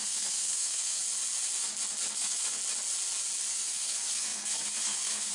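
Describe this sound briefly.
Electric arc welding on the steel frame rail.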